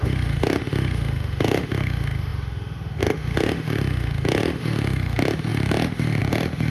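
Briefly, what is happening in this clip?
Yamaha NMAX V2 scooter's 155 cc single-cylinder engine running through an aftermarket MT8 muffler with stainless tip: idling.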